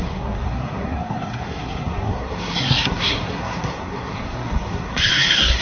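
Wind rumbling on the microphone over open water, with a few faint light rattles. Near the end the sound changes abruptly to a brighter, busier hiss.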